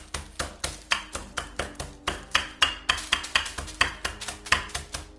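A wooden rolling pin pounding petit-beurre butter biscuits inside a plastic bag to crush them into crumbs: a steady run of sharp knocks, about five a second, with the crunch of the breaking biscuits.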